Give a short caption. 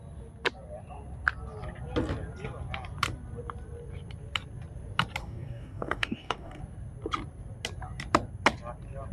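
Scattered, irregular clicks and knocks of objects being handled on a table, a few of them sharp and loud, with faint voices in the background.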